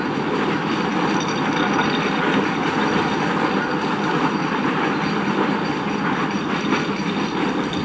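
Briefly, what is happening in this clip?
Ruston Proctor steam traction engine running along the road towing a trailer, growing louder as it draws near.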